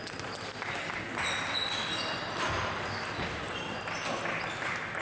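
Table tennis balls clicking off bats and tables, an irregular patter of sharp ticks with the odd brief high ping from several tables in play at once.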